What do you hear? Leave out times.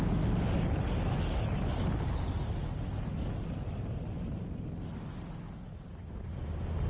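Harley-Davidson V-twin motorcycle engine running on the move, with wind noise on the microphone.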